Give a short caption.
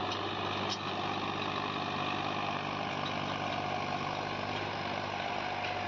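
Tractor diesel engine running steadily at constant speed while pulling a 9x9 disc harrow through ploughed soil, its note holding without dropping under the load.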